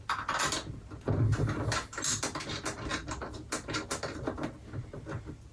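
Light, irregular clicks and small metal taps of a hand tool tightening the bolts that hold a power feed unit onto a milling machine table, with one sharper click a little over two seconds in.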